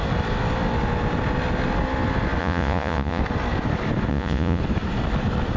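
Off-road motorcycle engine running at a steady pace, its pitch drifting only slightly, under heavy wind buffeting on the microphone.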